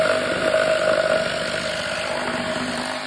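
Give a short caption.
Flex cordless reciprocating saw cutting through a stack of wooden boards with nails in them.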